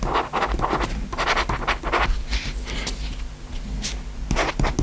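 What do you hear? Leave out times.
Boox Pen2Pro stylus nib scratching across the Boox Nova Air's e-ink screen in short irregular strokes of handwriting, with sharp ticks as the nib touches down and lifts. It is picked up close by a microphone resting on the tablet. The nib is brand new and not yet written in.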